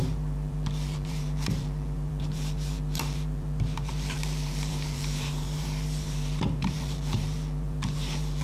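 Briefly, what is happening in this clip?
A Logitech G Pro Wireless mouse on freshly fitted Tiger Arc PTFE glides sliding back and forth across a mousepad, a soft rubbing hiss with scattered sharp clicks and knocks.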